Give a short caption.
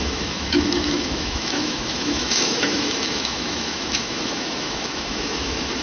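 Metal spring tongs clicking against the iron grate of a charcoal grill as steaks are moved and turned: a handful of scattered sharp clicks.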